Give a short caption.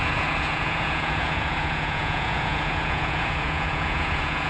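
Engine of an open-cockpit ultralight trike droning steadily in cruising flight, mixed with wind rushing over the microphone.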